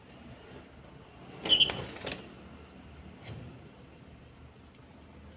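Lovebirds giving short, sharp, high-pitched chirps: a loud one about two seconds in, a weaker one just after, and a faint one later, over a steady thin high-pitched whine.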